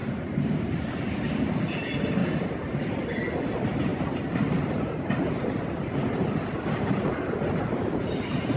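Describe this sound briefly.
Autorack freight cars rolling past close by: a steady noise of steel wheels on the rails.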